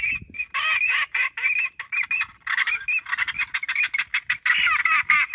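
Ducks calling in a dense, rapid chorus of overlapping whistles and quacks, thickening about half a second in.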